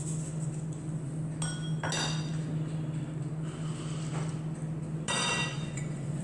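Metal spoon and sieve clinking against a glass mixing bowl: about five sharp ringing clinks, the loudest about five seconds in.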